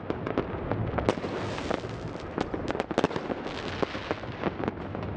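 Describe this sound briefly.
Many fireworks going off at once across a city: a steady mass of overlapping bangs, pops and crackles, some near and sharp, most distant.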